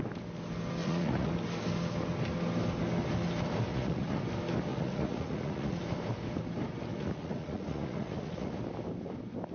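Boat engine running with a steady low drone, under a constant rush of wind and water.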